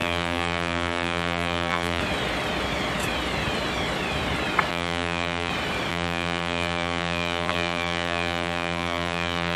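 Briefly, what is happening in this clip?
Fire engines running steadily at the scene, their diesel engines driving the pump and aerial ladder.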